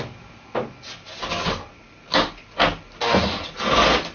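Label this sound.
cordless drill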